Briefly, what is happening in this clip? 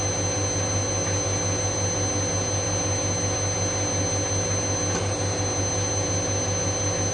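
Hoover Dynamic Next washing machine in its final spin, holding a steady high speed: an even hum with fixed high-pitched whine tones from the motor.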